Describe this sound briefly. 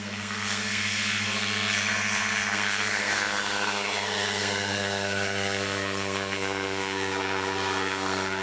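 Quicksilver MX ultralight's two-stroke engine and pusher propeller running steadily in flight.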